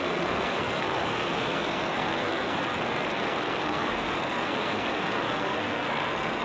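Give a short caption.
Radio-controlled Tiger Moth model aircraft's motor and propeller heard through its onboard camera's microphone.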